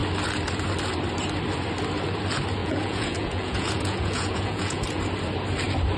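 Scissors snipping through a plastic courier mailer, the plastic crinkling and rustling as it is cut and handled, in short scattered clicks with a sharper one about two and a half seconds in.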